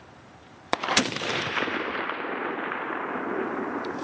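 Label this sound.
rifle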